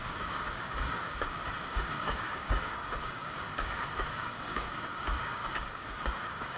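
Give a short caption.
Fanatic Bee 284 windsurf board planing through chop: a steady rush of water and wind, with frequent irregular low thumps as the board hits the chop.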